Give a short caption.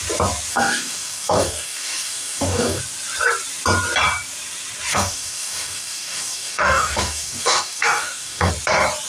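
Steel ladle scraping and knocking against a metal pot as minced meat is stirred and fried with garlic-ginger paste, in short repeated strokes.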